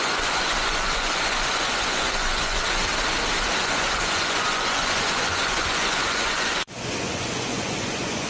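Rushing river water over rocks, a steady loud noise, with a few low rumbles on the microphone a second or so in. About six and a half seconds in it cuts abruptly to the quieter, steady hiss of a portable gas camping stove burning.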